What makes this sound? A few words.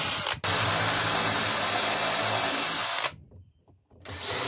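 cordless drill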